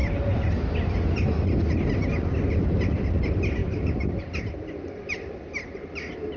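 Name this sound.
pigeons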